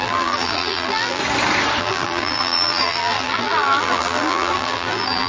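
Many children's voices chattering and calling over a steady wash of street traffic noise.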